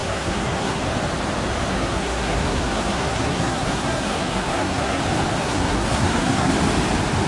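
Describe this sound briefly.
Steady rushing of ocean surf.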